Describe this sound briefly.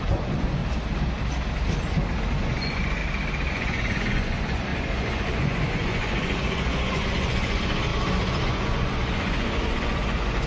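Diesel engine of a backhoe loader running steadily as it works its arm, mixed with road traffic and passing motorbikes.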